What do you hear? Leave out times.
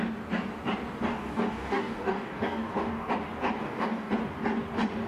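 Steam locomotive hauling a passenger train.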